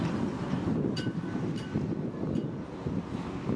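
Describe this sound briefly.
Wind buffeting the microphone: a loud, gusty low rumble that swells just before and holds throughout, with a few faint short high chirps or clicks over it.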